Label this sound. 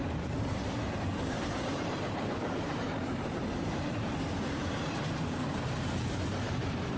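freight train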